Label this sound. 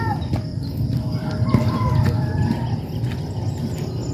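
rooster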